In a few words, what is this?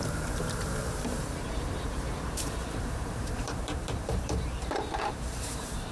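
knocks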